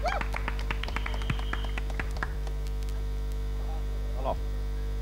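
Scattered hand claps from an audience's applause thinning out and dying away within the first two and a half seconds, over a steady mains hum from the hall's sound system.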